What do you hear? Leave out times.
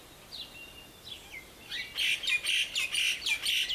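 Dawn chorus of birds: many short, high chirps and calls throughout.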